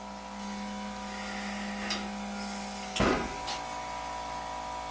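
Steady hum of an air compressor running while it pushes air through the irrigation lines to blow them out for winter. There is one sharp knock about three seconds in.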